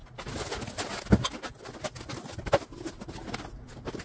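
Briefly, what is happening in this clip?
Unpacking noise from a 3D printer being lifted out of its foam-lined cardboard box: scattered light knocks and taps from the metal frame and parts.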